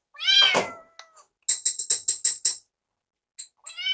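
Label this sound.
kitten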